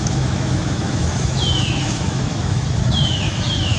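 Steady low rumble and hiss of outdoor background noise, with three short high calls from an animal, each falling in pitch: one about one and a half seconds in and two close together near the end.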